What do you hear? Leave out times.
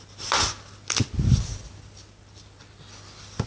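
A hardcover exhibition catalogue being handled and opened.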